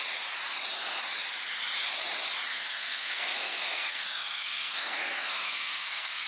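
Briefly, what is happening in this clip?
Pressure washer spray jet striking brick pavers: a loud, steady hiss whose tone wavers as the wand is swept back and forth.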